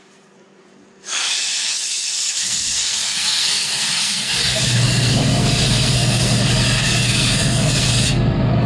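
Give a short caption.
Compressed air blowing from an air hose in two long hissing blasts.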